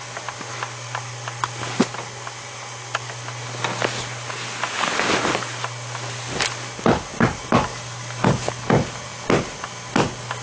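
A run of about seven sharp knocks or taps at uneven intervals, beginning about seven seconds in, over a steady low hum.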